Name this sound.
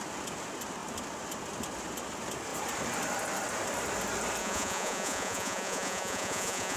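rain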